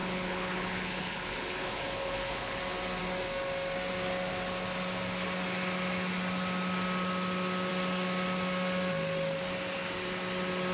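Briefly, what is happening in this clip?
Contour edge-banding machine running: a steady motor hum over a hiss of air or dust extraction.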